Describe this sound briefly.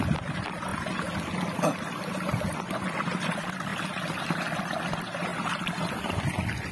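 Irrigation water trickling and running through a small earth channel into a flooded rice paddy.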